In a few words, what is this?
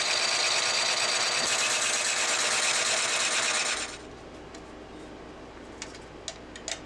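drill press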